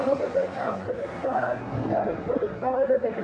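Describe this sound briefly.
Thunder car stock-car engines running hard around a paved oval, a steady drone with voices talking over it.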